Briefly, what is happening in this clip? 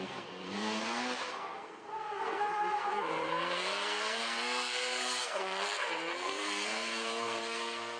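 Mazda FD RX-7 drift car at full throttle through drifts, with tyres squealing. The engine pitch climbs and falls again and again with throttle and gear changes.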